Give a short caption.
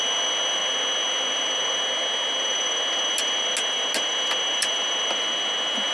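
Biogas plant's feed dosing machinery, which pushes material into the fermenter, running steadily.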